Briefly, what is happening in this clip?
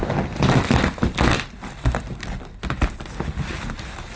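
Bubble wrap crinkling and cardboard rustling and scraping as a wrapped part is pulled out of a cardboard shipping box, with irregular crackles and a few knocks.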